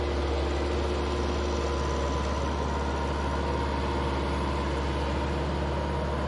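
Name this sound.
tractor engine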